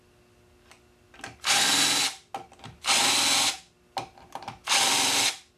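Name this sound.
drill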